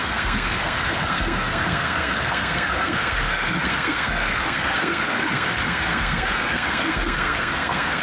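Fast-flowing muddy stream water rushing and churning white around a metal structure, a loud steady roar with a low rumble under it.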